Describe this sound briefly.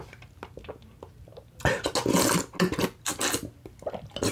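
Wet, irregular chewing and lip-smacking mouth noises.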